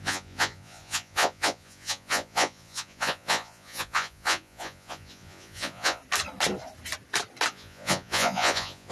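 A deck of tarot cards being shuffled by hand: a run of soft, irregular card clicks and snaps, several a second.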